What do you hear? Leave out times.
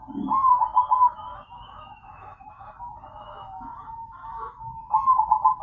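Crossbred zebra doves (perkutut) cooing.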